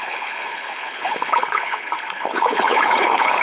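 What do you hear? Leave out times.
Scuba diver breathing through a regulator underwater.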